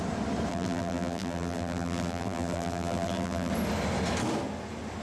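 Amtrak passenger train departing, its cars rolling past with a steady rumble of wheels and running gear. A brief sharp noise cuts in about four seconds in.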